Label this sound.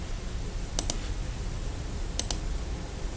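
computer mouse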